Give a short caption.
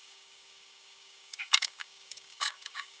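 Light clicks and knocks of a small circuit board and its parts being handled and set against a wooden workbench, in two short clusters.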